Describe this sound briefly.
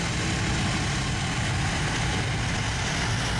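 Boeing 737's twin jet engines running at low taxi power.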